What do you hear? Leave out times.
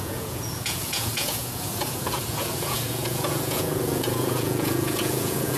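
Metal spatula scraping and clinking against a steel wok while noodles are stir-fried, over a low sizzle.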